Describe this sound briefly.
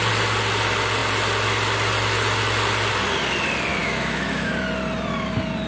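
Black & Decker corded jigsaw running off a small Harbor Freight Tailgator generator, with the generator's engine running under the load.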